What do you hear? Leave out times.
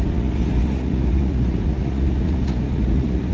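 Steady cabin noise of a jet airliner in flight, heard from inside at a window seat: a constant low drone of engines and rushing air.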